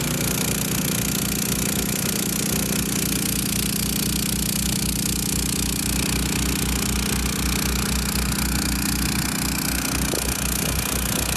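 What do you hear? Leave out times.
Engine of a Honda HS1336 hybrid snow blower running steadily under load while its auger chews through deep snow and throws it out the chute.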